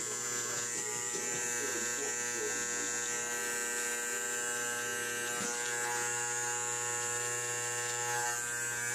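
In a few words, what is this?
hair clippers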